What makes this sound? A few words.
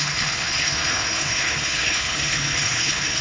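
RC helicopter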